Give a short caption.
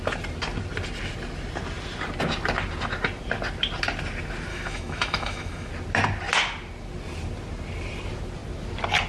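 Light taps and clicks of kitchen items being handled on a stone countertop: a coconut milk carton, a mug and an electric milk frother.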